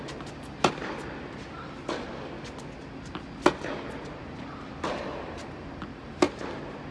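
Tennis rally on an indoor hard court: sharp pops of rackets striking the ball and the ball bouncing, about one every second and a half, each with a short echo in the hall, the loudest a little past five and a half seconds in. A steady low hum runs underneath.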